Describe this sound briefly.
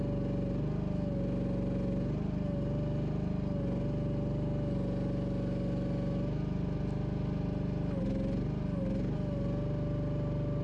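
Cheap Chinese mini excavator running while being operated: a steady engine hum with a high held whine that dips in pitch briefly, over and over.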